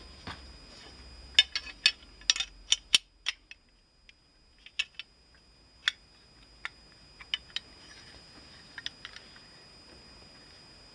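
Small parts of a Hahn .45 pistol clicking and knocking against each other as they are handled and fitted by hand: a quick run of sharp clicks about one and a half to two and a half seconds in, then scattered single clicks.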